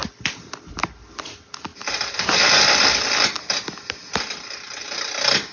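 VCR's tape mechanism clicking, with a stretch of whirring hiss, as the VHS cassette is threaded and starts to play.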